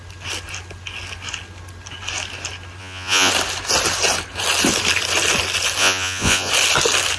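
Thin plastic shopping bag crinkling and rustling faintly as it is handled and a pipe cleaner is twisted onto it. Nearly quiet at first; the rustling starts about halfway through and comes in short, uneven bursts.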